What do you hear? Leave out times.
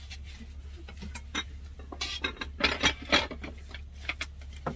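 Kitchen handling sounds: light clicks and knocks.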